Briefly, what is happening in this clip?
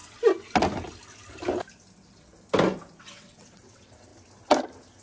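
Clear plastic containers and bins being handled, with repeated short knocks and clatters of plastic against plastic and shelves.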